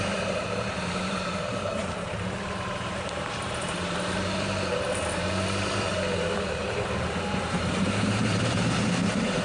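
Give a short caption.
Land Rover Discovery 1's 300Tdi four-cylinder turbo-diesel running at low revs while rock crawling.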